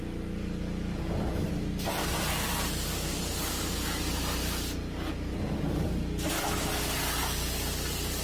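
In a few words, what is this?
carpet extractor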